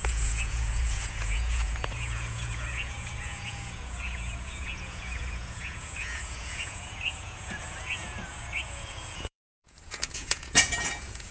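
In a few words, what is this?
bird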